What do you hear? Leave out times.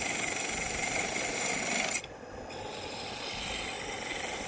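A wood lathe running while a gouge cuts into the spinning wooden blank: a continuous scraping, shaving noise over a steady motor hum.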